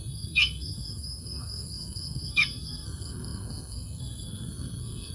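Two short, high chirps sliding sharply downward, about two seconds apart, from hand-held fledgling songbirds, over a steady high pulsing chorus of insects.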